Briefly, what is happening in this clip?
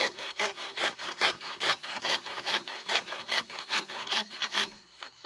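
Hand saw cutting through a bamboo pole in quick back-and-forth strokes. The sawing comes in three bouts.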